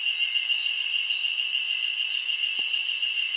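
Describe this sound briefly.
Mountain forest ambience: a steady high-pitched insect buzz with birds singing over it. It is loudest.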